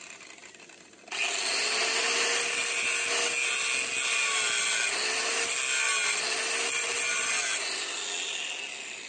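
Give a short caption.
Angle grinder with a thin cutoff disc gouging a groove along a crack in a metal headlight bracket, grinding out the crack before it is filled with MIG weld.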